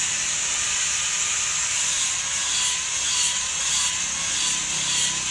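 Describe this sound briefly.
Handheld angle grinder grinding the flat of a steel cleaver blade, its whine wavering as it is pressed into the metal.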